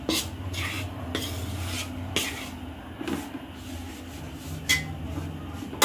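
Steel spatula scraping and clinking against a large metal kadai as moong dal flour is stirred and pressed while it roasts in ghee: irregular scrapes and taps about once a second, the loudest near the end, over a steady low hum. The sound cuts off suddenly just before the end.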